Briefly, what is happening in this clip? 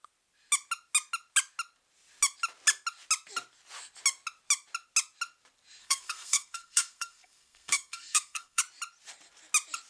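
A squeaky plush toy squeezed repeatedly by hand, giving short, high squeaks in quick runs of three to five, with short pauses between the runs.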